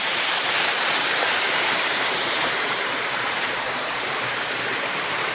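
A small mountain waterfall and stream rushing steadily over rock slabs into a pool, an even splashing rush of water.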